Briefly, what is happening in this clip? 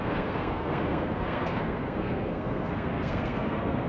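Jet airliner engines at takeoff thrust: a loud, steady roar.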